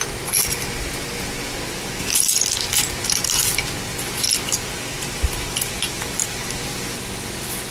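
Small plastic Lego pieces clicking and rattling against each other as fingers sort through a loose pile, with a flurry of clicks about two to four seconds in and a few single clicks after.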